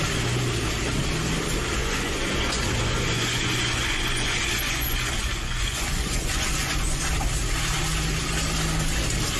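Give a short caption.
Toyota FJ Cruiser's 4.0 L V6 running at low revs while crawling a muddy dirt trail, its note rising and falling with the throttle.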